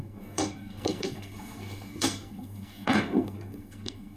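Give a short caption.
Mahjong tiles clacking: a dozen or more sharp, irregular clicks as tiles are set down and knocked together on the table, over a faint steady low hum.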